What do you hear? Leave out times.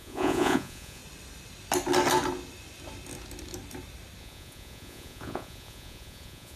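Porcelain espresso cup and metal portafilter handled on a brass lever espresso machine's perforated drip tray.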